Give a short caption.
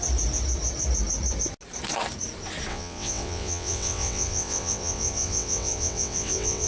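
A night insect's steady, fast, high-pitched trill runs throughout, under a low rumble.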